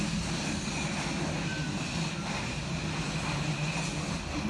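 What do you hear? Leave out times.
Steady running rumble of a moving passenger train, heard from aboard the coach: wheels rolling on the rails.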